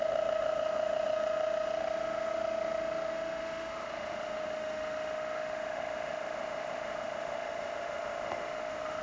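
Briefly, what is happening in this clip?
Electrostatic paint-spraying rig running: a steady whine with a hiss of spray over it.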